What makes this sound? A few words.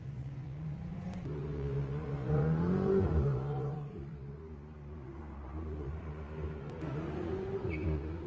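sports car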